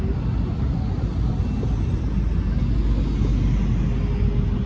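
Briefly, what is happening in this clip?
Road traffic: cars driving across the railroad crossing, a steady rumble of engines and tyres.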